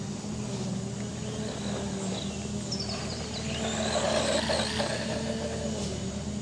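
Brushed electric motor and drivetrain of an FTX Tracer RC buggy running out of view on a dirt track. Its pitch wavers with the throttle, and it gets louder about three and a half seconds in.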